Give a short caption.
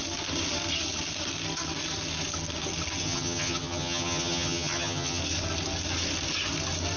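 Shishito peppers and chikuwa slices sizzling in a nonstick frying pan while being stirred and tossed with chopsticks, which click against the pan now and then, over a steady low hum.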